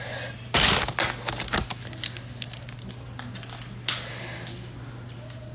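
Rustling and light clicking from hair being gathered and put up by hand, with a dense burst of clicks about half a second in, then scattered clicks and a brief swish.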